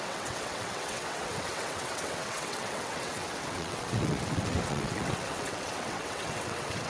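Heavy rain pouring steadily, with muddy floodwater running down the street. A brief low rumble about three and a half seconds in.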